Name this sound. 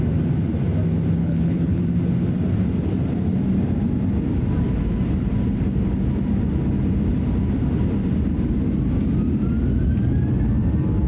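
jet engine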